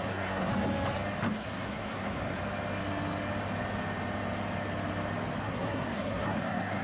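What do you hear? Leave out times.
Diesel engine of a Komatsu PC200-8 excavator running steadily.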